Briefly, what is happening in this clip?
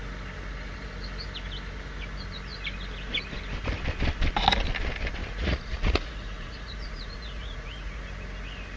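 House finch chicks in the nest cheeping.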